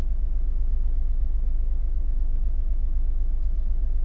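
A 2000 Honda Odyssey's 3.5-litre V6 idling at about 1000 rpm, heard from inside the cabin as a steady low rumble. The engine has logged misfire codes on several cylinders, which the owner reads as a lot of random misfires.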